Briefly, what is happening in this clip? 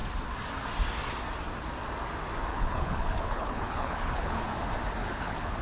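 A passing motor vehicle.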